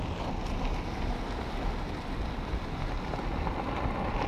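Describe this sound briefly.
Road and wind noise from a vehicle driving on a dirt road: a steady rushing hiss over a low tyre rumble, with a gritty patter like gravel under the tyres.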